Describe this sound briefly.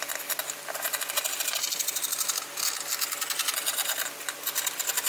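Fabric scissors cutting through cotton fabric backed with fusible fleece.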